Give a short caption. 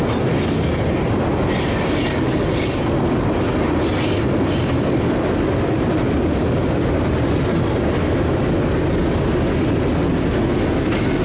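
Freight train rolling across a steel trestle bridge: a steady rumble and clatter of wheels on rail.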